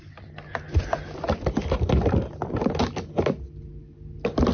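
Irregular clicks and knocks of clear plastic storage boxes and their lids being handled and packed.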